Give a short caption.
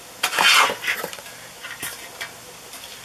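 A small hinged metal tin being handled.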